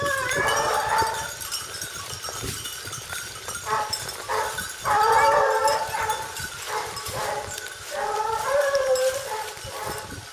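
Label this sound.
hound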